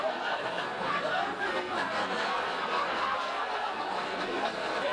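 Studio audience laughing, a dense crowd laugh held at a steady level throughout.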